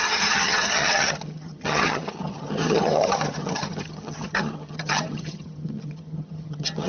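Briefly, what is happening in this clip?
Hand ice auger cutting through thin first ice.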